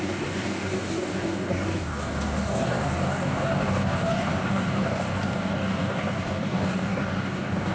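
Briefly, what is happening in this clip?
Crawler bulldozer's diesel engine running steadily while it works soil with its blade, growing gradually louder.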